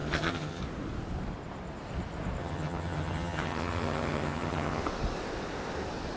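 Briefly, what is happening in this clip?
Surf washing against a rocky shoreline, with wind buffeting the microphone.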